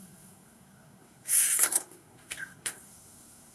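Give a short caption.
Thin clear plastic packaging crinkling and small hard plastic toy models clicking and clattering as they are handled and taken out of a blister tray, in irregular bursts.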